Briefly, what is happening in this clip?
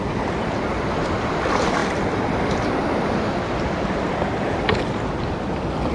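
Shallow rocky stream running steadily over stones, with a few faint clicks and knocks scattered through it.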